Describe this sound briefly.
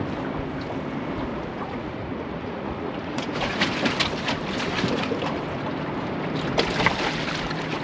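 Wind and water slapping against a small fishing boat, with scattered clicks and knocks of gear being handled aboard.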